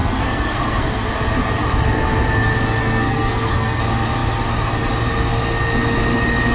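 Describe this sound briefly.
Running sound inside an E531 series electric train: wheel and rail rumble with a motor whine that slowly rises in pitch and grows louder as the train gathers speed.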